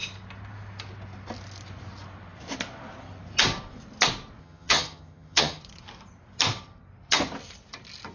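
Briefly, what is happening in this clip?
A hammer striking a wrench handle to break loose a stubborn front brake caliper bracket bolt.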